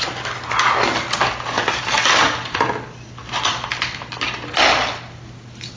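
Stiff clear plastic clamshell packaging being pried open by hand: crinkling and clicking of the plastic, then one sharp snap about four and a half seconds in as it comes apart.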